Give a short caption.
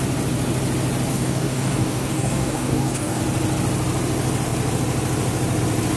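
Small river boat's engine running steadily, a low even drone under a hiss of wind and water.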